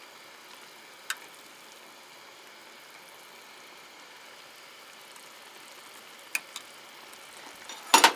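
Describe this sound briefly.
Metal utensils clinking and tapping against metal cookware over a steady hiss.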